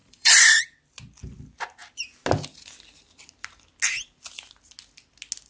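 Clear glue squeezed out of a plastic zip-lock bag into a tray of glue: plastic crinkling and wet squelching, with one loud burst just under half a second in and scattered small crackles and squishes after it.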